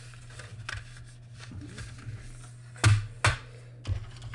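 Styrene plastic model-kit parts on their sprue clattering as they are handled and set down on a cutting mat, with two sharp knocks about three seconds in and a lighter one shortly after.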